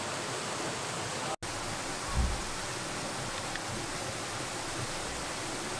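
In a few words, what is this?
waterfall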